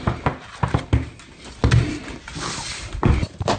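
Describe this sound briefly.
One loud thump.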